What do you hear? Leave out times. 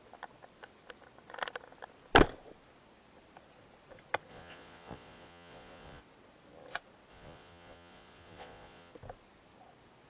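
Underwater sound of a shallow rocky seabed, picked up through a camera housing: scattered short clicks and knocks.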